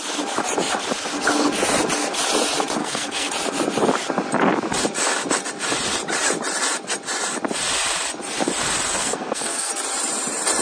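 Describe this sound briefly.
Wood being turned on a large wood lathe: a continuous rough scraping hiss broken by many irregular ticks, with a faint steady tone underneath.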